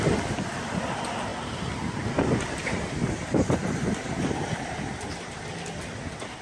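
Wind buffeting the microphone in a steady low rumble, with a couple of thuds about two and a half and three and a half seconds in.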